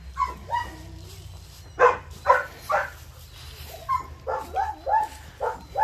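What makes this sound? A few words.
dog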